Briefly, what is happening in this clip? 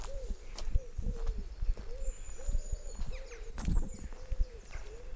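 A pigeon cooing in a long run of low, rounded notes, over the steady thud of walking footsteps.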